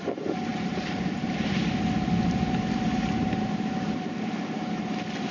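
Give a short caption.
A boat under way: a steady motor drone with a faint steady whine, mixed with wind on the microphone and rushing water.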